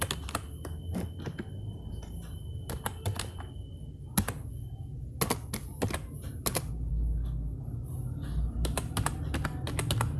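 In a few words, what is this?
typing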